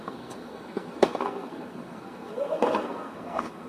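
Tennis ball being hit in a rally: sharp pops of racquet on ball about a second in and again near three seconds, the second with a short rising pitched sound. A faint steady high hum runs underneath.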